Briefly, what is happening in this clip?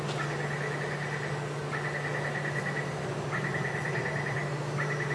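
Taipei Metro Wenhu Line train standing at the platform with a steady low hum.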